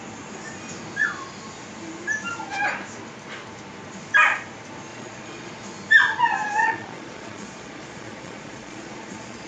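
A dog whimpering and yipping in short, high calls that fall in pitch: four bouts, the last and loudest coming about two-thirds of the way through, over a steady hiss.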